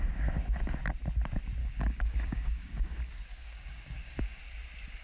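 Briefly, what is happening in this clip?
A creek running over rocks, with irregular knocks, scuffs and low rumbling bumps as someone clambers over wet boulders, heard close on a body-worn camera.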